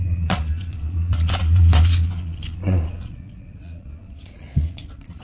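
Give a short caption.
Metal tripod being handled and its leg sections pulled out: irregular sharp clicks and knocks of the tubes and leg locks.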